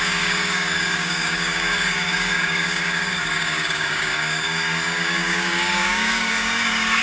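1989 Ski-Doo Mach 1 snowmobile's 583 Rotax two-stroke twin running steadily while under way. The engine note sags a little around the middle and climbs again near the end.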